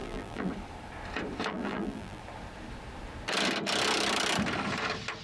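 Socket wrench ratcheting on a receiver hitch bolt: scattered clicks, a loud rattling run about a second long a little past the middle, then more quick clicks.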